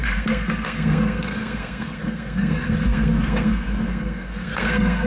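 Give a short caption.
Ice hockey play on the rink: skates scraping the ice and the sharp knocks of sticks and puck.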